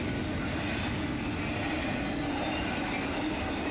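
Union Pacific freight train of double-stack container cars rolling past: a steady, loud rumble of steel wheels on the rails.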